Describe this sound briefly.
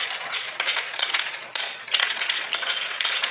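Plastic balls rolling and clattering down the plastic chutes, funnel and curves of a building-block marble run.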